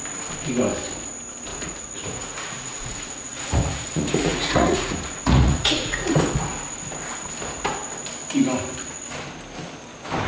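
Bare feet thudding on a hardwood floor as a boy spins and lands tornado kicks, with two heavy thuds about three and a half and five and a half seconds in.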